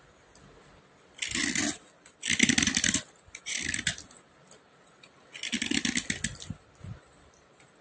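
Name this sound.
slate pencil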